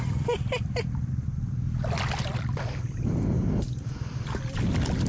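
An engine running steadily with a low rumble; three short squeaks come about half a second in.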